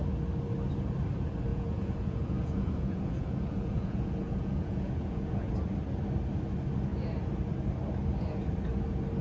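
Steady rumble of an electric passenger train running along the track, heard from inside the carriage, with a steady whine sounding under it.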